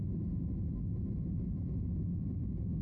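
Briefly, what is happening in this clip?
Steady, loud engine and air noise heard inside an airliner's cabin in flight just after take-off, a dense low rumble with a faint whine that rises slowly in pitch.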